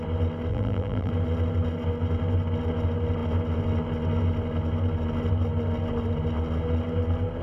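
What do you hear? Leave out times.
Small speedboat's engine running steadily under way, a continuous drone with water and wind noise.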